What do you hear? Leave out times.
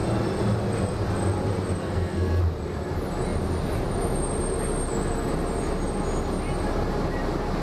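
Inside a moving 2004 Gillig Low Floor transit bus: steady engine and road rumble.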